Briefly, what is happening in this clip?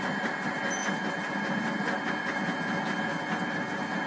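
Steady machine hum and whir with a faint high whine that holds level throughout.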